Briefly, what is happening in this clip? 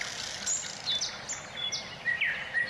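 Songbirds singing: a dense chorus of rapid trills and short chirps, overlapping without a pause.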